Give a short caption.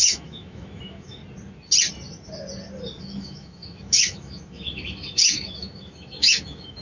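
Male olive-backed sunbird (sogon) calling.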